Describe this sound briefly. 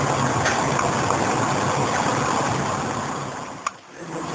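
Steady rushing room noise with a low hum.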